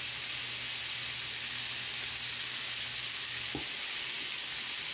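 Sliced smoked turkey sausage sizzling steadily in oil in a frying pan on low heat, with a single short click about three-quarters of the way through.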